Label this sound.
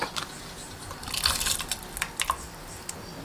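immersion blender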